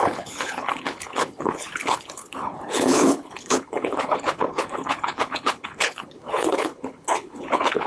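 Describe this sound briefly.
Slurping and chewing of wide, slippery starch-sheet noodles in sauce: repeated wet slurps and mouth smacks in irregular bursts, with short pauses.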